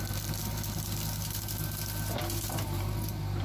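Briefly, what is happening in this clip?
JCB 3DX backhoe loader's diesel engine running steadily under load while the backhoe bucket digs and scrapes through soil and brush, with frequent knocks and crackles as ground and vegetation are broken up.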